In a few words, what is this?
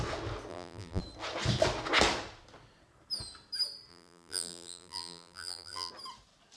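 dog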